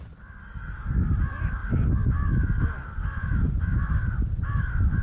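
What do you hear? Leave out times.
Crows cawing over and over in a steady series.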